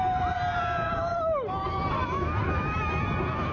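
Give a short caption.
Riders screaming and whooping on the Big Thunder Mountain Railroad mine-train roller coaster.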